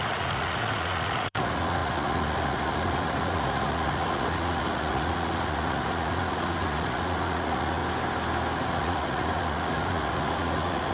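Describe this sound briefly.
Tractor diesel engine running a PTO-driven threshing machine, which is threshing mustard.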